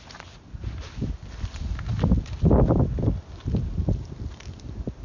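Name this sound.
footsteps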